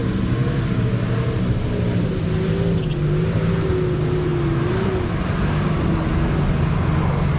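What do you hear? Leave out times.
Engine of a Nissan 4WD working under load as it climbs a steep dirt hill, the revs rising and falling.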